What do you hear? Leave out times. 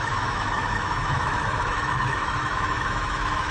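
OO gauge model diesel locomotive running along the track, giving a steady, unchanging mechanical drone.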